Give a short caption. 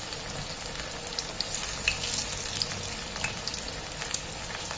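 Green-onion pakoras in gram-flour batter deep-frying in hot oil: a steady sizzle with constant small crackles and pops.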